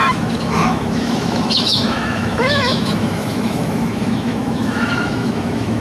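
Baby macaque crying in short, wavering, high-pitched whimpers, repeated several times, with a louder, shriller burst about two seconds in.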